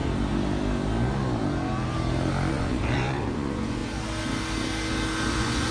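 Car engine revving hard in repeated blips, its pitch rising and falling three times. From about three and a half seconds in it is held steady at high revs as the car spins its tyres in a smoky burnout.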